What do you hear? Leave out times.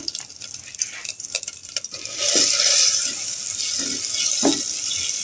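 Unsalted butter melting and foaming in a steel pan.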